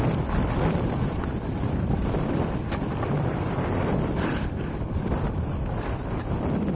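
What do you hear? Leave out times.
Loud wind buffeting the microphone of a camera carried by a skier moving fast downhill, with skis hissing and scraping over snow.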